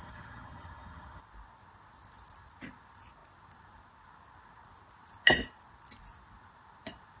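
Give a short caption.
Small crushed soap pieces sprinkled from the fingers into a clear ribbed dish, tinkling in several short crisp bursts.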